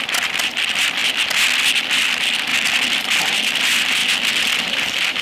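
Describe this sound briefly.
Specialized Epic Pro mountain bike running fast down a dirt singletrack: the knobby tyres make a steady rough noise on dirt and gravel, with frequent sharp clicks and rattles from the bike.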